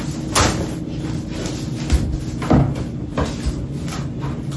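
Three soft knocks and clunks, like household handling, about half a second, nearly three seconds and three and a half seconds in, over a faint steady low hum.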